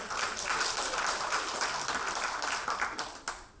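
Audience applauding, a dense patter of many hands that fades away just before the end.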